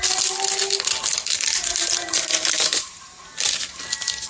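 Thin plastic seasoning sachet crinkling as it is squeezed and shaken over instant noodles in a plastic colander, a fast run of crackles that stops a little over two and a half seconds in.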